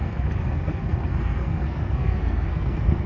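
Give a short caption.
Sabre Express 38 motor yacht running slowly past at low speed: a steady low rumble mixed with wind on the microphone.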